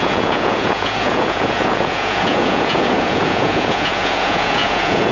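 Open-air tram running along a road, its rumble mixed with wind buffeting the microphone.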